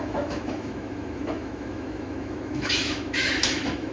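A steady low hum with a few faint knocks, then two short rustling scrapes about three seconds in as spice containers are picked up from a kitchen counter.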